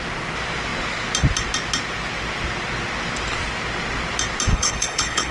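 A metal spoon clinking lightly against glass and a plastic jar as glitter is scooped and tapped off into a measuring cup of heated plastisol. There are about four quick taps one and a half seconds in and a faster run of about seven near the end.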